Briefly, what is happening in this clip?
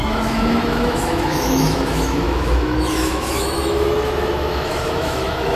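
Inside a C751B metro train car as it pulls away and speeds up.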